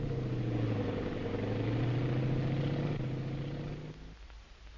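M4 Sherman tank's engine running as the tank drives along, a steady drone that rises and falls slightly in pitch. It fades out about three and a half seconds in, leaving a faint low hum.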